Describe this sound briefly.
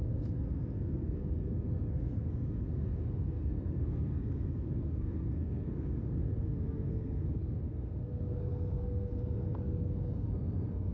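Cabin noise inside an Airbus A321neo around final approach and touchdown: a steady, loud rumble of airflow and engines with a constant hum over it.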